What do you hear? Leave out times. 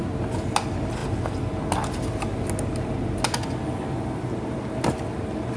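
Scattered light plastic clicks and taps from handling a laptop keyboard and its palm-rest casing.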